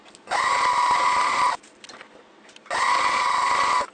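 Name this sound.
drill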